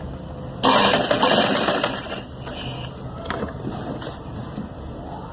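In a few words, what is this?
sewing machine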